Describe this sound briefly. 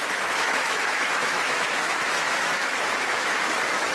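A large church congregation applauding steadily.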